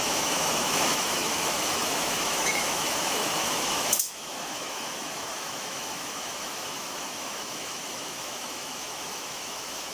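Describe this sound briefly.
Steady hiss of heavy rain falling.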